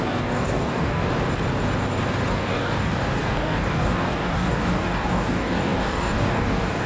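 Ship's engine-room diesel machinery running, a loud steady drone with a low hum under a dense roar of noise.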